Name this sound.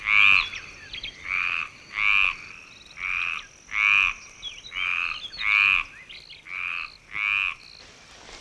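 frog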